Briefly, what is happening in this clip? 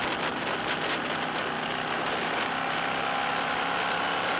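Motorcycle engine running on the move, with wind buffeting the microphone.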